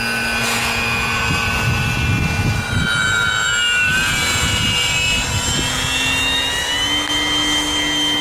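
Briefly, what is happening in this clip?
Electric motor and propeller of a Multiplex Park Master 3D aerobatic model plane whining in flight.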